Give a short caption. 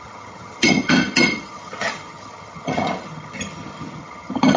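Knife and fork clinking and scraping on a plate while cutting into a pastry pie.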